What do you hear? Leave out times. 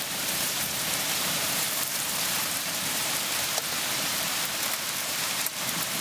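Heavy rain pouring steadily in a severe thunderstorm.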